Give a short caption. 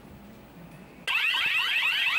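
Fronti wireless burglar alarm siren sounding a panic alarm triggered from the keypad.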